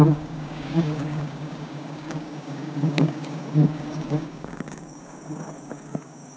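Swarm of giant honey bees buzzing around the climber in a steady low hum that weakens about four and a half seconds in, with scattered knocks and scrapes of gloves and boots against the tree trunk.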